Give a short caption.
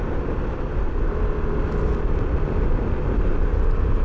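Yamaha NMAX 155 scooter being ridden along a road: a steady engine hum under a constant low rumble of wind and road noise.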